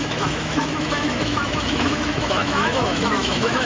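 Classic sedan's engine running with a low, steady rumble as the car rolls slowly past.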